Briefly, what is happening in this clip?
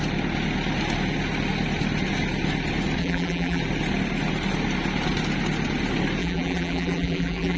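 Tractor engine running at a steady speed while pulling a working garlic planter.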